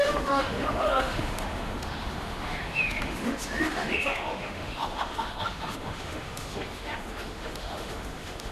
Kiautschoustraße, Berlin, Duitsland - A minute before entering Restaurant Fünf & Sechzig
Zoom H6 - XY mic 120°
Beautiful weather
Deutschland, 6 April